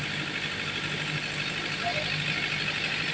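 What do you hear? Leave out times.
JZC-series drum concrete mixer running with a steady, even hum.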